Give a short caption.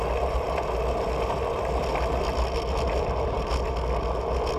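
Steady wind rumble on a bicycle's handlebar-mounted camera while riding, mixed with tyre and road noise from the bike rolling over asphalt.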